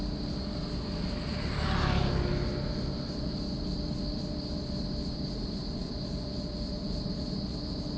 桃20鄉道, Longtan Dist., Taoyuan City - factory noise and Cicadas
Technology factory noise, Cicadas, Traffic sound
Longtan District, 桃20鄉道5-2